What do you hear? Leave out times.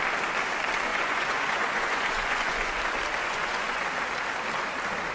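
Large audience applauding steadily.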